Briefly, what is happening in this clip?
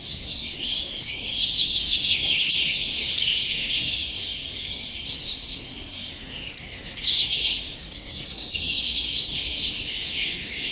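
Woodland birdsong: several small birds singing.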